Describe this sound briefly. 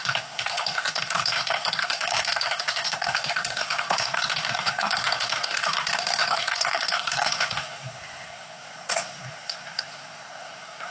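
Fast typing on a low-profile computer keyboard.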